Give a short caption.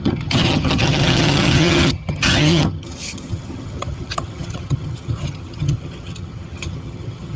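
Cordless impact driver driving a screw through a metal antenna bracket into a wooden wall.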